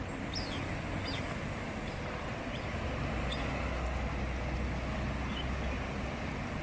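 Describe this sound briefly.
Steady low rumble of road traffic.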